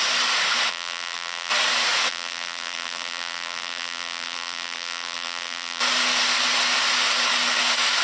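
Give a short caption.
HO scale model freight trains rolling along the track, a steady whirring hiss of many small metal wheels on the rails.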